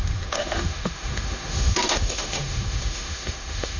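Metal utensil clinking and scraping against a pan of vegetables frying in goose fat, a few sharp clicks over a low rumble.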